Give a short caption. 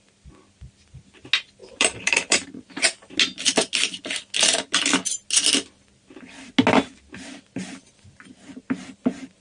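A sharpening stone on a guided jig rubbed rapidly back and forth across a plane iron's bevel: a continuous scrape of steel on stone.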